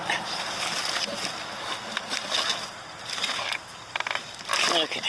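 Crackling and rustling in dry leaf litter, a run of short irregular crunches and clicks, with a spoken "okay" near the end.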